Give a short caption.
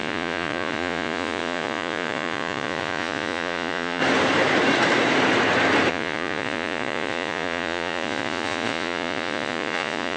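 Amtrak Superliner bilevel passenger cars rolling past as the train pulls out of the station, giving a steady rumble of wheels on rail that holds level throughout.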